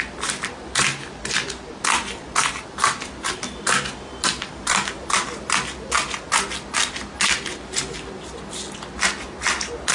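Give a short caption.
Foam-bead slime squeezed by hand, crackling in short clicky bursts that grow busier.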